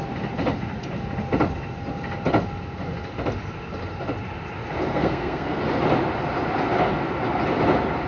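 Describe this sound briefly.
Kintetsu 22000 series electric train running, heard from inside the car. A motor whine slowly climbs in pitch as the train gathers speed, and the wheels click over rail joints.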